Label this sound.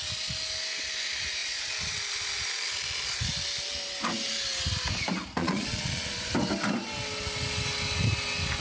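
cordless drill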